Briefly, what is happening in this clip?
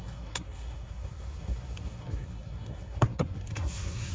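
Car engine and road noise heard inside the cabin.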